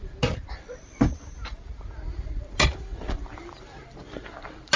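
Iron digging bar driven down into a hole in stony soil: four sharp strikes of metal on stone and gravel at uneven intervals, the last and loudest near the end, with faint scraping of earth between.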